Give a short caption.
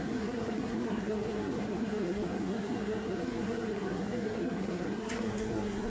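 Electric tram slowing to a stop, its drive whining in several sliding, mostly falling tones over a steady low drone.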